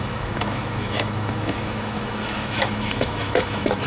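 A few faint, sharp taps of a small clear-block rubber stamp being dabbed onto an ink pad, over a low steady hum.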